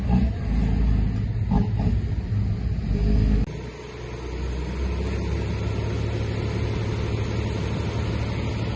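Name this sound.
diesel engine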